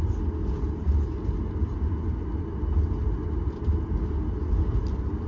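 Steady low rumble inside the cabin of a Boeing 737 MAX 8, heard from a window seat: engine and airflow noise with no single event standing out.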